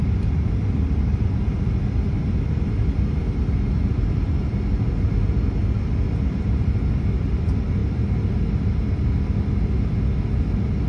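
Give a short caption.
Steady low roar of a Boeing 737's jet engines and rushing air, heard inside the passenger cabin while in flight.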